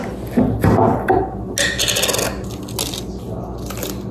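Metal screw lid being twisted off a glass pickle jar, with a few sharp clicks, then the lid set down on a granite countertop about two seconds in, rattling quickly for about half a second as it wobbles to rest.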